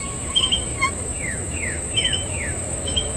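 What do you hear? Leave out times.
Birds chirping.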